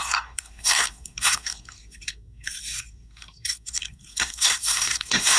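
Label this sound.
clay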